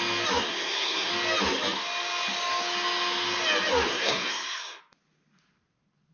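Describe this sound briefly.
Cordless biscuit joiner running in two long runs.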